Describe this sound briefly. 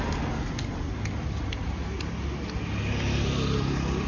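Road traffic noise from passing motor vehicles.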